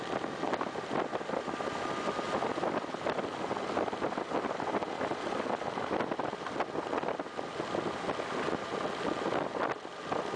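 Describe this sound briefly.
Honda CB1300's inline-four engine running at a steady road pace under a dense rush of wind over the bike-mounted microphone.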